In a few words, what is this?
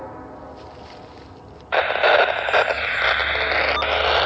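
train horn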